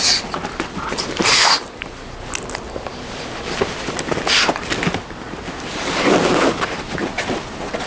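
Pug sniffing and snuffling in short noisy bursts while nosing at a stuffed toy bone, the loudest burst about one and a half seconds in.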